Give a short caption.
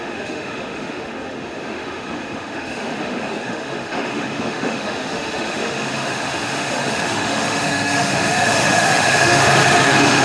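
Double-stack intermodal freight train rolling past, with a steady rumble and clatter of steel wheels on rail.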